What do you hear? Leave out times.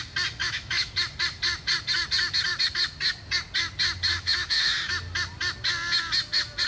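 Calls from several animals, one after another: first a quick run of high chirps and twitters.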